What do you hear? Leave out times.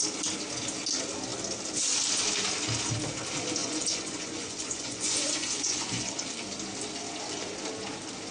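Marinated chicken pieces deep-frying in hot oil in an aluminium kadai: a steady sizzle full of small pops and crackles.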